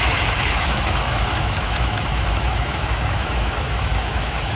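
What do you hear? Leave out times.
HO-scale model freight train running on the track: a steady rolling hiss of the wagon wheels with light clicks over the rail joints, fading slightly as the train moves away.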